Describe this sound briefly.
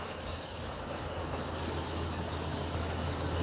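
A vehicle engine idling with a steady low hum, and a constant high-pitched whine over it.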